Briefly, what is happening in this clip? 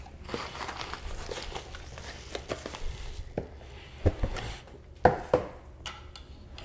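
A cardboard shipping box being slit open with a pocket knife and unpacked: scraping and rustling of cardboard, crinkling of foam and bubble-wrap packing, with scattered sharp knocks and taps as the package is handled on a wooden cutting board.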